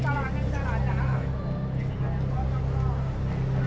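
Busy city street ambience: a steady low drone of traffic under snatches of passers-by talking.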